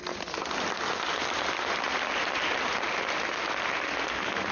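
Audience applauding: clapping breaks out suddenly, holds through the middle and dies away near the end.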